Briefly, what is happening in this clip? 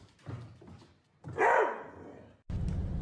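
Dog running on a hardwood floor, its claws tapping.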